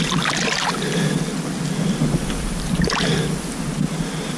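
Water splashing as a big flathead catfish, held by the jaw at the surface, is let go by hand: a splash lasting under a second at the start and a shorter one about three seconds in.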